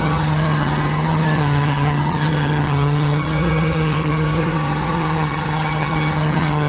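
Electric finishing sander running steadily with a constant motor hum while it sands the knife.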